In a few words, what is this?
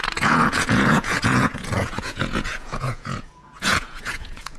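dog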